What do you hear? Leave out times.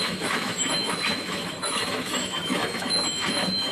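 Cow being hand-milked: jets of milk squirting from the teats into a steel bucket in a steady run of swishing squirts.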